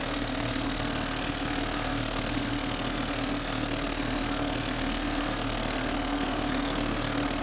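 Vibratory tumbler running, its bowl of triangular ceramic deburring media and plasma-cut metal parts churning: a steady motor hum under a constant dense rattle of the media.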